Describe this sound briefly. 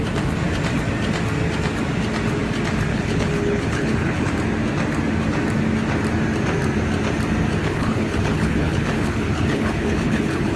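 Sawmill machinery running.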